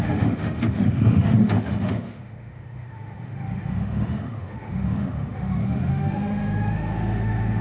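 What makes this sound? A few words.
loader engine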